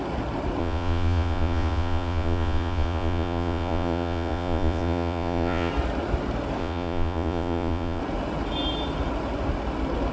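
Chef's knife chopping a peeled onion finely on a plastic cutting board, the knocks of the blade on the board set against a steady low mechanical rumble.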